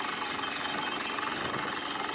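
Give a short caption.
Borewell drilling rig boring a well with an air-driven hammer bit: a loud, steady, rapid rattle of hammering over the rig's running engine and compressor, with dust and rock cuttings blown out of the hole.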